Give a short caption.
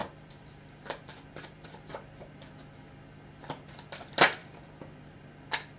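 A deck of tarot cards being shuffled by hand: scattered soft card clicks and flicks.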